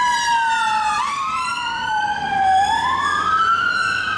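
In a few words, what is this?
siren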